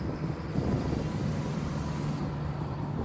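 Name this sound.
metal clanks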